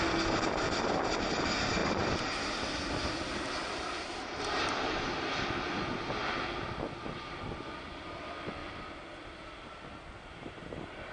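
Airbus A330 airliner's twin jet engines on final approach with gear down, heard from behind after it passes overhead. The engine noise fades steadily over about ten seconds as the aircraft moves away toward the runway.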